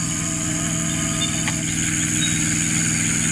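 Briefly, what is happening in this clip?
An engine runs steadily in a low, even hum, with a constant high-pitched drone above it.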